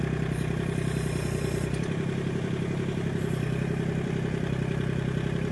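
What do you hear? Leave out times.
Tractor engine running at a steady speed.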